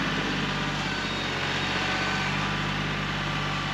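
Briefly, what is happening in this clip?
Kioti CK3510SE compact tractor's diesel engine running steadily while its grapple handles logs.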